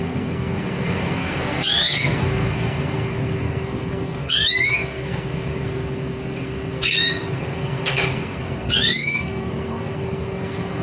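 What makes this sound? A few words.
canary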